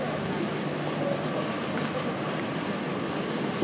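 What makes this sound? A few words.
station crowd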